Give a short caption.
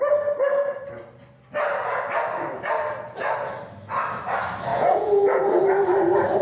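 Several shelter dogs barking over one another almost without a break, in a kennel ward with concrete floors and block walls.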